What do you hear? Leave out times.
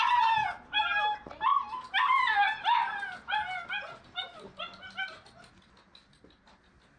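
Neapolitan Mastiff puppies, about six weeks old, giving rapid, high-pitched yips and barks one after another.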